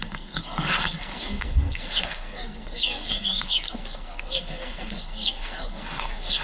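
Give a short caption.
Small birds chirping over and over in short, quick calls, with brief rustles and knocks close by.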